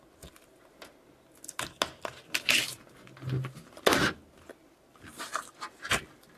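Thin protective plastic film being peeled off the face of a metal poster: quiet at first, then crackling and crinkling in short bursts from about a second in, the loudest near the middle.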